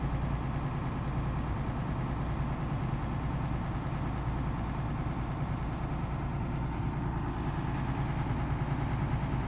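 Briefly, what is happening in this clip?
Excavator diesel engine running steadily.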